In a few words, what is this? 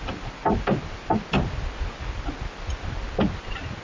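clicks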